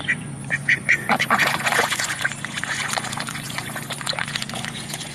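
Mallard-type ducks quacking several short, soft times in the first two seconds or so, over a steady low hum.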